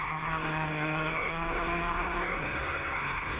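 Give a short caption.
Small single-cylinder two-stroke racing motorcycle engines, of the Suzuki AX100 type, running at high revs, heard on board.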